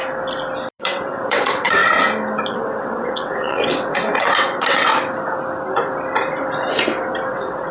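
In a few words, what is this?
spoon and bowl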